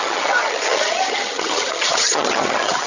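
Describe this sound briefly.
A Storm Nova bowling ball being thrown: a few short knocks of the approach.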